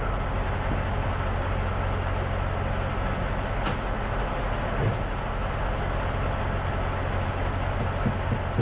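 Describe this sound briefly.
Semi-truck diesel engine idling steadily.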